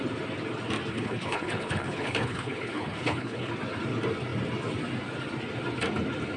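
Apple grading machine running with a steady rumble, its conveyor carrying apples, with scattered sharp knocks as the apples tumble against each other and the machine.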